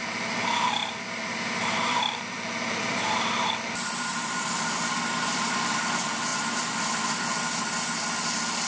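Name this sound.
wood lathe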